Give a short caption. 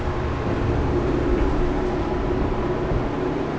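A steady low mechanical hum with hiss.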